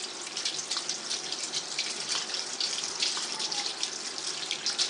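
Cold water pouring and splashing over boiled macaroni in a steel colander, rinsing the drained pasta so it won't stick together. It runs steadily with a patter of small splashes.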